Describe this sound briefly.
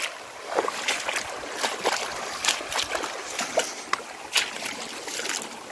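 Shallow muddy floodwater running across a field, splashing and rippling around clumps of grass.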